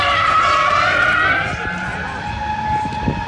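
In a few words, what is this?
race car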